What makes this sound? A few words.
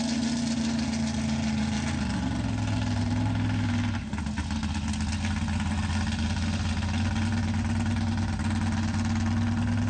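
truck engine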